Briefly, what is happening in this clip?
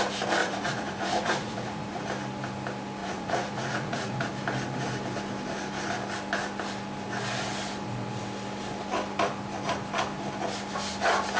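Pencil scratching across a wooden board in short, irregular sketching strokes, with the hand rubbing along the wood.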